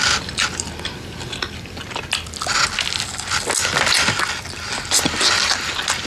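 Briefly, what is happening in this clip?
Fried chicken wing being bitten and chewed close to the microphone: soft crunches of the crisp breading and scattered sharp mouth clicks and smacks, fairly quiet.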